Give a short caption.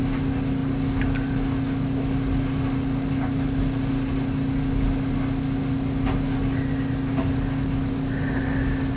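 Steady low hum with one constant tone, with a few faint clicks.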